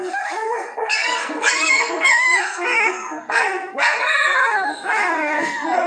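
Young Dalmatian puppies whining and squealing, several high cries overlapping and rising and falling in pitch.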